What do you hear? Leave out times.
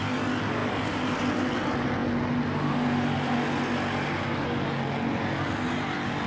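Engines of a pack of full-bodied stock cars racing together, a loud steady din of many engines at once.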